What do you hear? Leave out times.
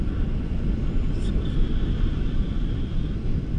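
Wind buffeting the microphone of a camera on a selfie stick during a tandem paraglider flight: a loud, constant low rumble that rises and falls without a break.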